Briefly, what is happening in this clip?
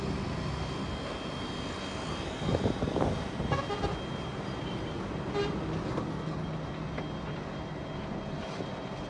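Diesel engines of earthmoving machinery running steadily.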